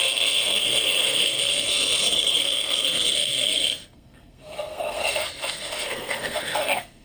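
Cleaning out the exhaust port of a Jeep 4.7 V8 aluminium cylinder head: a loud, harsh scraping rush that runs evenly for about four seconds, stops, then comes back twice in shorter, more uneven stretches.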